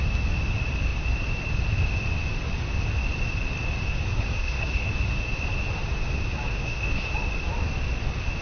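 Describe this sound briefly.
Cricket trilling in one steady, unbroken high note, over a low rumble and a faint hiss of rain.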